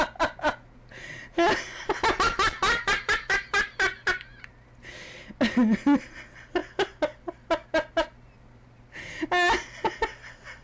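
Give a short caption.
A woman laughing hard in repeated bouts of quick "ha-ha-ha" pulses, with breaths between the bouts.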